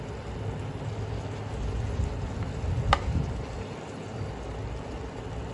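Water spinach and meat sizzling in a frying pan as they are stirred and turned with a wooden spatula and spoon, with one sharp tap about three seconds in.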